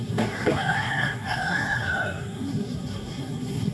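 A rooster crowing once, one drawn-out call lasting about a second and a half that sags in pitch at the end, preceded by two sharp clicks.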